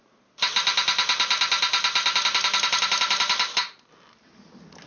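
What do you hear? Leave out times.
Battery-driven mechanism of a 1960s Rosko Pom Pom remote-controlled tin toy tank.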